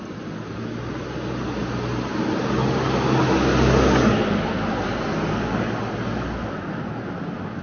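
A motor vehicle driving past on the street: its engine hum and tyre noise grow louder to a peak about three and a half to four and a half seconds in, then fade away.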